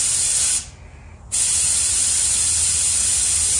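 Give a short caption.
Heat gun blowing, drying a fresh coat of sealer on tooled leather.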